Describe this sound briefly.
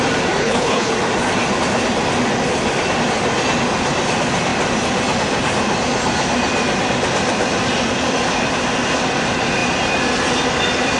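Double-stack intermodal freight train cars rolling past at a steady speed: a continuous noise of steel wheels on rail, with faint steady high tones running through it.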